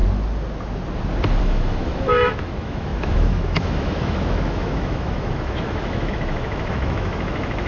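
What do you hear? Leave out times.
Steady rush of wind and tyre noise from a mountain bike ride.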